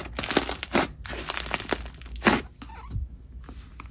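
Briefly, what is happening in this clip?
Thick, doughy clay slime being squeezed, folded and stretched by hand, air trapped in it making irregular sharp pops, sizzles and crackles.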